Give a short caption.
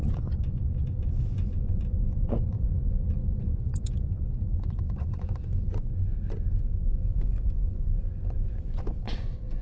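Inside a car driving slowly on a paved road: a steady low rumble of engine and tyres, with scattered small clicks and rattles.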